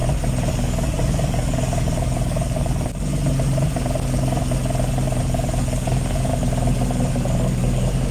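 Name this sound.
car engine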